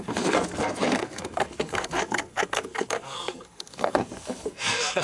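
Rapid, irregular knocks and rattles as a big blue catfish is wrestled aboard a plastic fishing kayak, with the fish and gear bumping against the hull.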